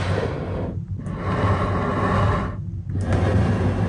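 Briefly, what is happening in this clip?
Cardboard toy box being handled and turned over in the hands.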